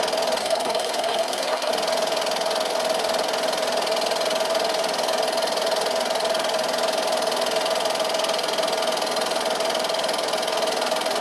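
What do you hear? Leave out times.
8mm film projector running: a steady motor whir with a constant mid-pitched hum.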